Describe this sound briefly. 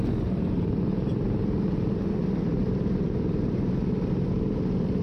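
A dirt kart's Predator 212 single-cylinder four-stroke engine running steadily under throttle at speed, heard from on board. It has its governor disabled and an aftermarket exhaust.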